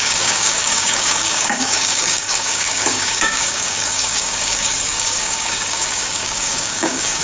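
Sliced onions sizzling in hot mustard oil in a stainless steel pan, fried toward golden brown. A metal spatula stirs them, with a few sharp clinks against the pan.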